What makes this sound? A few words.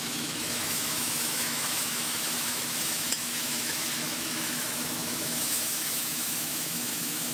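griddle frying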